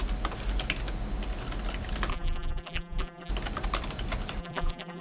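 Typing on a computer keyboard: a run of quick, irregular key clicks, over a steady low hum.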